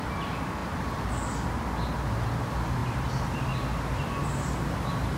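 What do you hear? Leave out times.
Outdoor ambience with small birds chirping now and then, short high calls scattered through, over a steady low background noise.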